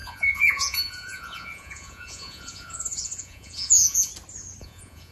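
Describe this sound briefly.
Tui singing.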